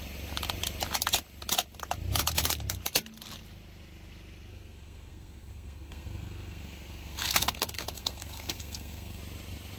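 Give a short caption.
A car tyre rolling slowly over hollow plastic toys, which crack and crunch in several clusters of sharp snaps. Under them runs the low, steady sound of the car's engine.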